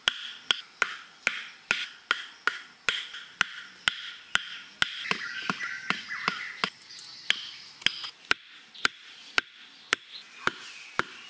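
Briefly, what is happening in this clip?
Birds chirping in the forest.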